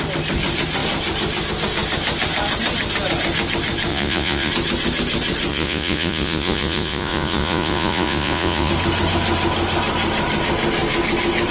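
Wooden ice cream stick making machinery running with a fast, even mechanical clatter over a steady hum.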